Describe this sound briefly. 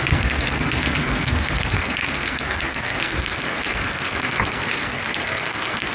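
Calm, light rain falling steadily on a wet asphalt street and tree leaves, with many individual drops ticking.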